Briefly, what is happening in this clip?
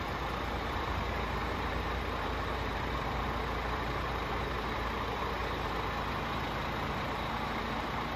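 Scania R450's 13-litre straight-six diesel idling steadily, with a low hum.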